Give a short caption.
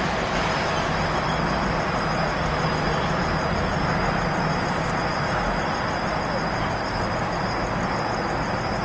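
Steady outdoor night background noise with a low rumble, like distant road traffic.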